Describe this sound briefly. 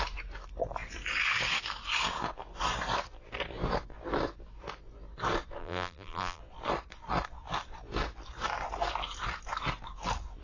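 Close-miked crunching and chewing of frozen ice pieces: dense crackling crunches all through.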